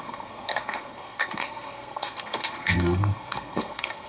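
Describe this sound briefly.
Mussel shells clicking and clattering against each other and the pot as they are stirred with a wooden spatula: irregular light clicks.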